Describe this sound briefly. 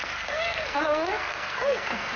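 Audience applauding steadily in a concert hall.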